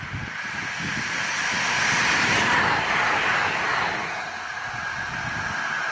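Aarhus Light Rail Stadler Tango tram-train passing at about 100 km/h. A rushing noise of wheels on rail and air swells as it approaches, peaks as it goes by about two and a half seconds in, then fades.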